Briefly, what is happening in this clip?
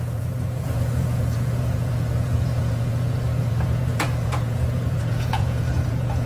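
Seasoning sauce sizzling and bubbling in a nonstick wok, with a wooden spatula stirring and tapping against the pan at times. Scattered small pops and clicks sit over a steady low hum.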